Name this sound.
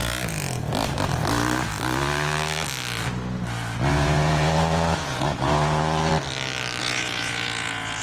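dirt bike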